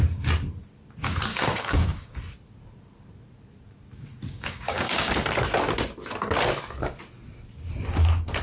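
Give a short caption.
Diamond painting supplies being handled: crinkling of plastic packaging and resin drills rattling in a plastic tray, with irregular light clicks and taps from the drill pen and drills.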